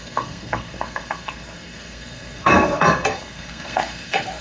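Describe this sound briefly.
Cooking utensil clinking and scraping against a pan as mushrooms are stirred in butter and garlic: scattered light clinks.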